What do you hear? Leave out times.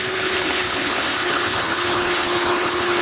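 Power drill driving a screw into a deck board.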